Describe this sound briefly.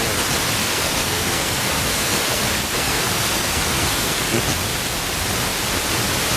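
FM radio static: a steady hiss from a Blaupunkt car radio tuned to 88.3 MHz, where a distant Norwegian station received by sporadic-E has faded down into the noise, leaving only faint traces of a voice under it.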